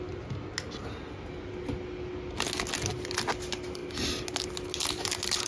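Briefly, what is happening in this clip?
Plastic foil wrapper of a 2023 Donruss football card pack being torn open and crumpled.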